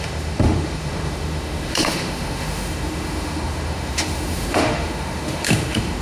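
Handling of a Rolls-Royce Phantom's rear-hinged rear door: about six sharp clicks and knocks as the handle and latch work, the umbrella is drawn from its holder inside the door, and a button on the door is pressed. A faint steady tone runs under the middle.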